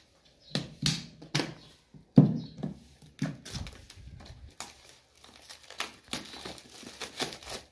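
An orange snap-off utility knife slitting the seal of a small cardboard earbud box, then clear plastic wrapping crinkling and tearing as it is pulled off by hand, with scattered sharp clicks and knocks from handling the box.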